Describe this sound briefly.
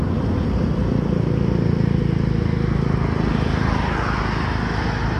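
Steady, loud road and wind noise from a motorcycle riding along a highway.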